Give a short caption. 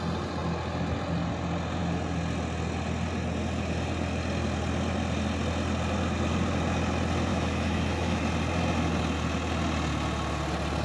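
Sonalika DI-50 RX Supreme tractor's diesel engine running steadily as it works through a flooded paddy field.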